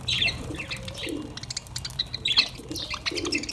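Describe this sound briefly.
A flock of budgerigars chirping and chattering busily while feeding, with wings flapping now and then as birds fly in. Short, low, cooing calls run underneath the chatter.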